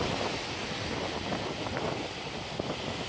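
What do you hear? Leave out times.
Ocean surf washing in over a flat shelf of rock and boulders at the water's edge, swelling and easing, with wind buffeting the microphone.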